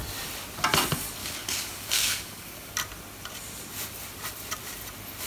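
Light clicks, taps and short scrapes of small metal parts and a screwdriver being handled at a workbench, with one sharper knock at the start and a few clicks over the first three seconds, then only faint ticks.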